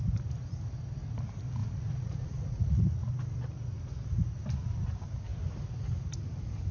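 Insects singing in one steady, unbroken high-pitched drone, over a low fluctuating rumble and a few faint ticks.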